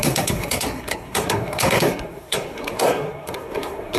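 Ratchet strap buckle on a flatbed trailer being cranked to tension the cargo strap, its pawl clicking in short bursts about every half second as the handle is worked.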